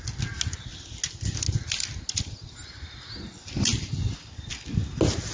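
Aluminium tent pole sections clicking together at their joints as the pole is fitted section by section: several sharp clicks, the loudest about three and a half seconds in and again near the end.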